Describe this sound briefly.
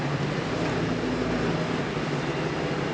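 Supercharged V8 engine of a 2006 Ford Mustang running steadily at low revs while the car creeps forward, with no revving.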